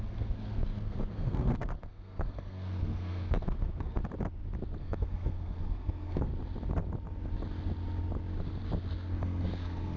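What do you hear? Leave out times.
Johnson 40 outboard motor running steadily under way, with wind buffeting the microphone and water rushing and splashing along the dory's hull.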